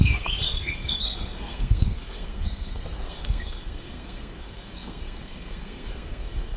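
Small birds chirping in short, repeated high notes, thickest in the first second or so and sparser after, over a low rumbling noise.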